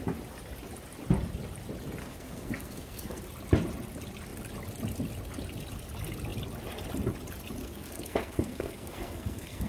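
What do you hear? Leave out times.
Fireworks going off: a dense, continuous crackle of pops and bangs.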